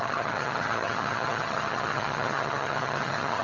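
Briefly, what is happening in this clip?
Steady rush of moving water along a rocky coast.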